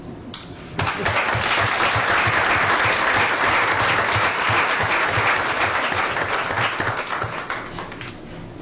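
Audience applause, starting suddenly about a second in and dying away near the end.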